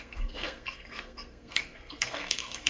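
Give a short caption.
Cajun-style crawfish being eaten by hand: irregular small cracks and clicks of shells being broken and peeled, with close-up chewing.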